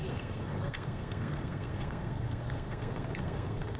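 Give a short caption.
Wheeled suitcase rolling over paving stones: a steady low rumble and rattle, with scattered light clicks throughout.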